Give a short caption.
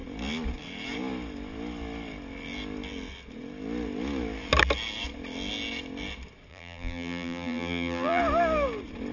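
KTM 250 XC two-stroke dirt bike engine revving up and down over and over as it is ridden along a rough trail, with sharp knocks now and then from the bike hitting ruts and bumps.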